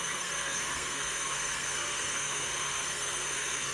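KitchenAid Custom Metallic tilt-head stand mixer running steadily at an even pitch, its motor kneading a soft whole-wheat bread dough in a glass bowl.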